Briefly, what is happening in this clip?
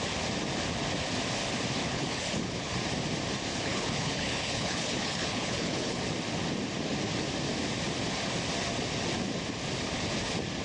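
Steady rushing wind noise on the microphone, dense and low, with no distinct events.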